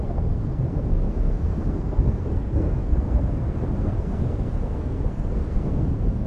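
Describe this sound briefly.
Sea water meeting molten lava: a continuous deep rumble of surf with a dense crackle over it, steady in loudness.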